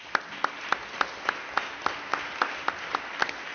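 Audience applauding, rising just after the start, with one close, loud pair of hands clapping about three to four times a second over the steady patter of the rest.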